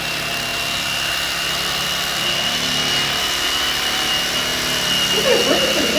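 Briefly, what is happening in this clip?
Electric carving knife running as it saws through a seven-inch layered foam mattress, a steady high motor whine over a low hum.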